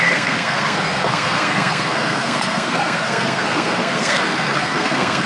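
Steady outdoor background noise with no clear single source, with a short faint chirp near the start and one sharp click about two and a half seconds in.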